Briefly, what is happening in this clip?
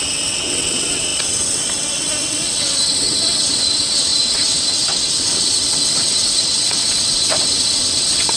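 Steady chorus of insects buzzing at several high pitches.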